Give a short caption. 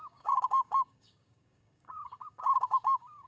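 Zebra dove (perkutut) singing.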